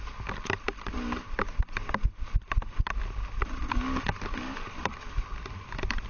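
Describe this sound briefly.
Dirt bike engine revving up and down over and over as it is ridden hard along a rough, muddy trail, under a constant clatter of sharp knocks and rattles from the bumps.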